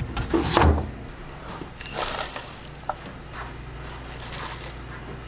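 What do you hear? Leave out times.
Kitchen work noise.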